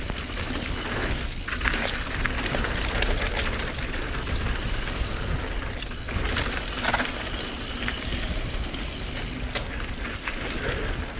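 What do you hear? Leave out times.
Mountain bike riding down a dirt flow trail: wind rushing over the action camera's microphone, tyre noise and frequent rattles and knocks from the bike over bumps.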